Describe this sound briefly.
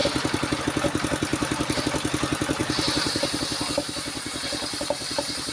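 Engine of a portable circular sawmill running steadily, driving the circular blade as it rips sengon (albizia) wood; a higher, louder cutting noise comes and goes several times as each length is pushed through the blade.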